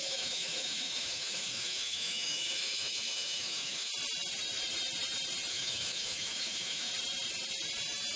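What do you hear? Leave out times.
Handheld Dremel rotary tool running at high speed with a small abrasive wheel, grinding a steel bobby pin into a lock pick.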